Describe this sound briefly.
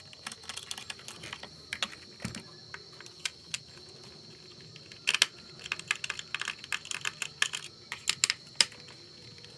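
Irregular small clicks and taps of the hard plastic chassis and parts of a Huina 1582 RC dump truck being handled and pried apart.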